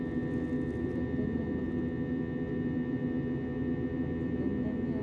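Jet airliner cabin noise in flight: a steady drone of engines and airflow with a constant hum, heard from inside the cabin.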